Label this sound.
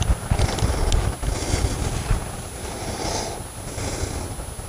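wind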